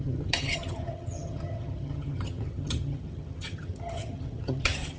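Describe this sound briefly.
Metal fork and knife clinking and scraping on a stainless steel plate while food is eaten and cut, with frequent sharp clicks.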